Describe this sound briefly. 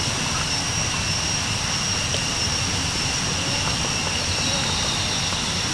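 Steady forest ambience: a continuous high-pitched insect drone over low background noise.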